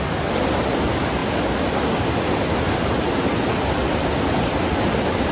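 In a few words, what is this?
stream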